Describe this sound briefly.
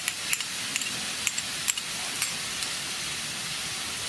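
Squid and green peppercorns stir-frying in a hot wok.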